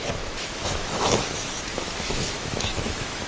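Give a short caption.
Scuffling and a few soft, scattered thumps of paws on a leather couch as a cat swats at a West Highland white terrier.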